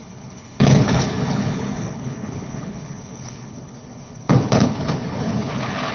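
Firecrackers bursting: one sharp bang about half a second in, then a quick cluster of three bangs about a second and a half before the end, each trailing off in echo.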